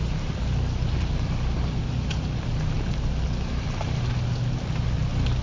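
Storm wind and rain: a steady low rumble of wind with a hiss of rain and scattered clicks of falling drops.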